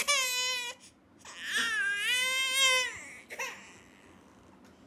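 An eight-month-old baby crying in two long cries: the first, already under way, stops about a second in, and the second runs from just under two seconds to about three seconds in, dipping and rising in pitch.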